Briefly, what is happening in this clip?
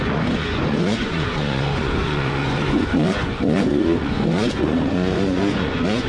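Dirt bike engine racing off-road.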